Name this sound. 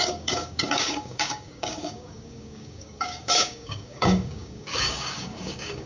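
spoon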